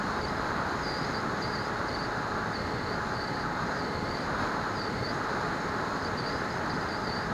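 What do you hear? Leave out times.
Steady wind and airflow rushing over the onboard camera of a Bixler RC foam plane in flight, with the even hum of its electric motor and propeller.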